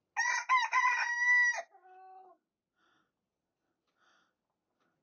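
A Pekin bantam rooster crowing once, starting about half a second in: a loud cock-a-doodle-doo that ends on a long held note, then trails off in a lower, fainter tail.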